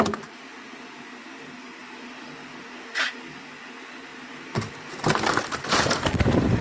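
Knocks and scraping in a wooden box cage as a hand clears droppings and litter from its floor. There is a sharp knock near the start, a short sharp sound about two and a half seconds in, then a couple of seconds of dense scraping and rattling. A last clatter comes near the end as the wire-mesh cage door is handled.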